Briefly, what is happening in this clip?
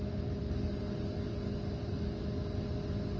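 A steady mechanical hum with a few low steady tones over a dull, even rumble, unchanging throughout.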